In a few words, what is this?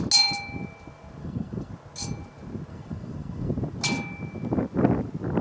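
chain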